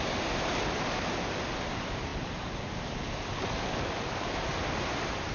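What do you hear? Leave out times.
Surf breaking and washing up a sandy beach, with wind buffeting the microphone.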